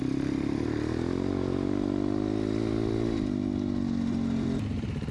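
Dirt bike engine running while being ridden, its pitch climbing steadily for a couple of seconds as it accelerates, then dropping back about halfway through and holding lower.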